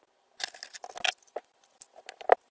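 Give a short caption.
Small parts and tools being handled on a workbench: irregular light clicks, taps and short scratchy rustles.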